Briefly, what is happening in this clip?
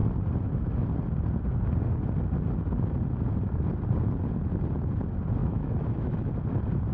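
Steady, loud, low rush of wind noise against a storm-chase vehicle and its dash-mounted camera, with no distinct tones.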